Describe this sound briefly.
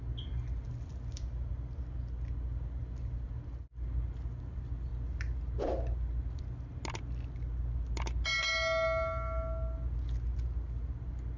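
Stainless steel knife and fork on a ceramic plate cutting through fried egg toast: light scattered clicks and scrapes.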